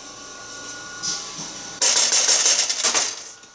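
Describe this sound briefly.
Spatula scraping the last blended strawberry out of a glass measuring cup into a pot.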